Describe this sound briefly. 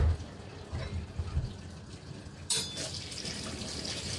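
Kitchen tap running into a sink in two spells, with several sharp knocks of kitchenware in between.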